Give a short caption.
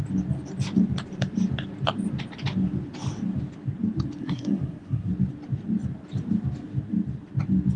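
Pekingese dog chewing a rawhide treat.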